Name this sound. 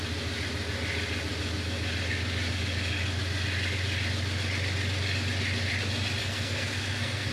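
diesel locomotive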